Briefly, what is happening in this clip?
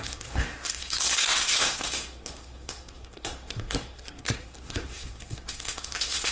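Plastic wrapper of a Prizm basketball card pack crinkling and tearing as it is opened, with cards clicking and sliding against each other between the hands.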